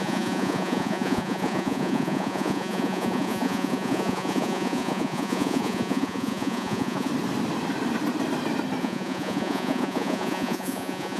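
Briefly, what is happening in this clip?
Freight train boxcars rolling past close by: a steady, loud rumble and clatter of steel wheels on the rails, with brief high wheel squeals now and then.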